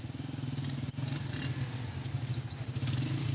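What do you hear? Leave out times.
Several small commuter motorcycles riding slowly past, their engines running loudly and steadily.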